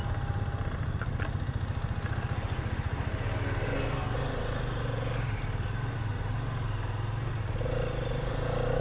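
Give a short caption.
Hero Karizma XMR 210's 210cc single-cylinder, liquid-cooled engine accelerating through the gears. The engine note climbs in pitch several times, each climb cut off and restarting lower at an upshift.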